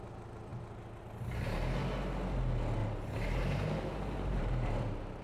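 Ford 8N tractor's four-cylinder flathead engine idling, then revved up about a second in, easing briefly around the middle and dropping back toward idle near the end. It is a throttle-response test on a freshly rebuilt and adjusted Marvel-Schebler carburetor, and the engine picks up revs well.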